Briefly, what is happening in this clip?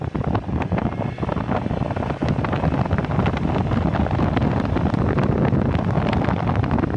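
Wind rushing and buffeting over the microphone of a moving motorcycle, mixed with the motorcycle's running.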